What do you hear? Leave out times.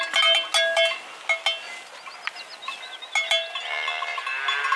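A cowbell clanking irregularly, each strike ringing briefly.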